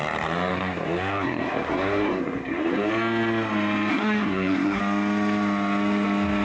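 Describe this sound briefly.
Radio-controlled Extra NG aerobatic plane flying, its engine and propeller droning and shifting up and down in pitch as the throttle and manoeuvres change.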